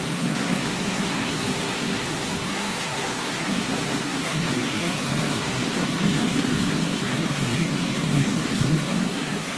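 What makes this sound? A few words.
thunderstorm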